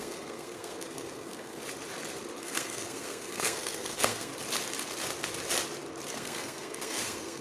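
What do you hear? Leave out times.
Clear plastic packaging bag crinkling and rustling as it is pulled open by hand.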